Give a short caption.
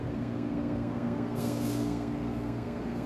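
MTR East Rail Line mid-life refurbished electric train heard from inside the carriage: steady running noise and hum with a few sharp knocks.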